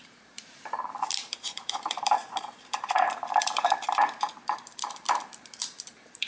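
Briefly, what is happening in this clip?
Crockery and cutlery handled in a kitchen.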